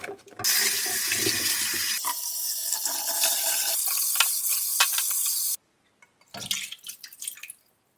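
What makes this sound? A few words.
water tap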